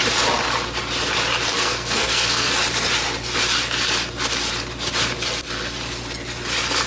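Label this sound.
paper towel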